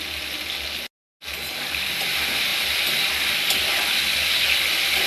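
Cut okra pieces sizzling as they fry in hot oil in a steel kadai, a steady hiss. The sound drops out briefly about a second in, then returns a little louder.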